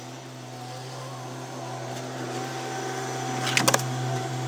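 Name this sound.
skid-steer loader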